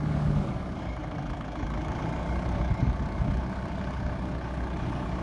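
Tractor engine running steadily at idle, driving a rear-mounted post-hole auger rig; a higher hum drops out a little under a second in, leaving a low, even drone.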